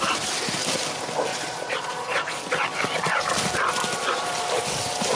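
Dog giving short, high-pitched excited whines and yips, many times over, while it runs about at play.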